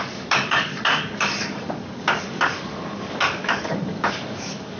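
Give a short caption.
Chalk writing on a chalkboard: a run of sharp, irregular taps and short scratchy strokes as line diagrams are drawn.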